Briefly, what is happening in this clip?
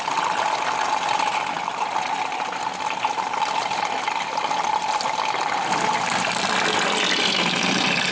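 Water draining from two filled sinks down through clear plastic P-traps, one trap vented and one with its vent blocked, a steady rushing flow.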